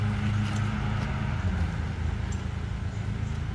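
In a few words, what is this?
motor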